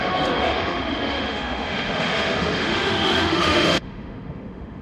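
Airbus A321-211's twin CFM56 turbofan engines at takeoff thrust, loud and building, with a dense whine of many steady tones. It cuts off suddenly about four seconds in, leaving a quieter rush of wind on the microphone.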